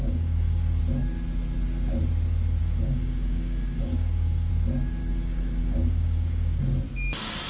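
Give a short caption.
Laser cutter at work: its head motors run in a steady mechanical pattern.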